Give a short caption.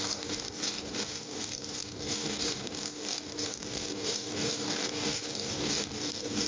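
Pulsed stick-welding arc from an HTP Invertig 221 inverter welder burning 3/32-inch 7018 rod on 14-gauge steel at 90 amps: a steady crackle and sizzle that swells and dips over and over with the pulse, over a steady hum.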